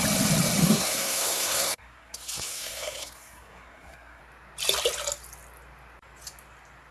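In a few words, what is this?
plastic bag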